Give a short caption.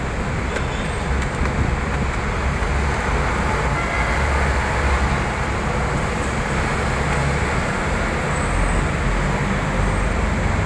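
Heavy road traffic heard from above: a continuous rumble of buses, cars and motorcycles passing on a multi-lane road.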